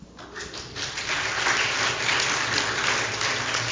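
Audience applauding: a dense patter of clapping that builds up about half a second in, holds steady, and begins to die away near the end.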